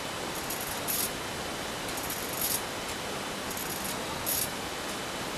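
Egg-painting robot at work: its stepper motors turn the egg and move the pen, giving a faint steady hum with a short, scratchy hiss about every two seconds.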